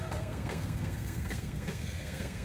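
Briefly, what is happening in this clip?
Freight train of covered hopper cars rolling past close by: a steady rumble with the clickety-clack of wheels over the rail joints, and now and then a short high squeak from the wheels.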